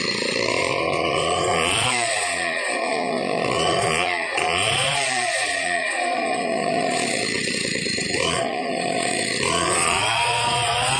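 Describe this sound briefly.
Stihl 070 two-stroke chainsaw running at full throttle, ripping a log lengthwise into planks, its engine pitch wavering up and down in a steady rhythm under the load.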